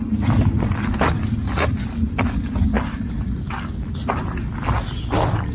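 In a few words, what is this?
footsteps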